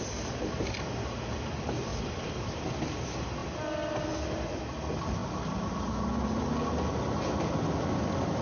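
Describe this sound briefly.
KiHa 52 diesel railcar running, heard from on board: a steady rumble of wheels on rail with clicks from the rail joints.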